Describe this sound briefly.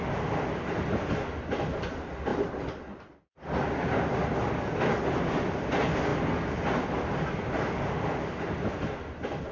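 Train running on rails, a dense rumbling clatter.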